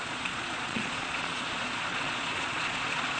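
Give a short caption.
Macaroni and vegetables sizzling in a hot pan.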